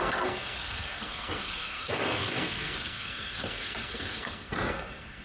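Cornish hen halves sizzling in a hot cast-iron skillet, with knocks of metal on metal as the skillet goes into the oven. A sharp bang about four seconds in, the oven door shutting, after which the sizzling fades.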